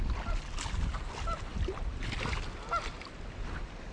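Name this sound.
goose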